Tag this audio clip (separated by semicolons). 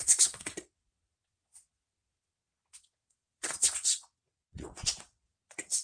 monster; creature; space; weird; gabber; clicking; bug; Insectoid